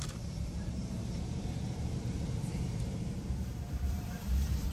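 Low rumble of a vehicle driving, engine and road noise heard from inside the cab, swelling slightly near the end.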